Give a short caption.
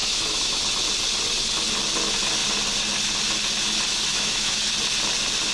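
Myford ML7 metal lathe running under power while a turning tool cuts an aluminium blank for a pulley: a steady, even hiss of the cut over the machine's running hum.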